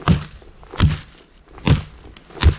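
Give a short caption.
Dry branches cracking and snapping under a boot as a pile of brushwood is stamped apart.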